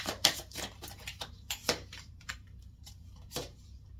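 Tarot cards being shuffled and handled by hand: a quick run of crisp card clicks for about two seconds, then a few scattered clicks as cards are set down on the table.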